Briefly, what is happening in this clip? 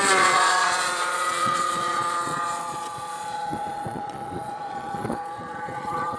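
Small engine of a radio-controlled model Hawk jet in flight, a steady high-pitched buzz with many overtones.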